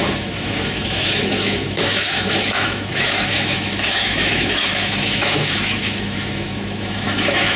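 Scissors snipping through a sheet of printer paper in short, irregular cuts, with paper rustling between them.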